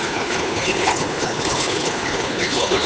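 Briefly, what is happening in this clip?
A flock of domestic pigeons feeding, with cooing, scattered wing flaps and the light ticking of beaks pecking at grain on concrete. Small birds chirp over them throughout.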